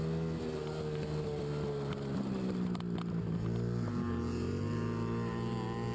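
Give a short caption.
Mini-bike engine heard from on board while riding, its pitch rising and falling as the throttle is opened and closed, dipping several times as the rider slows for turns.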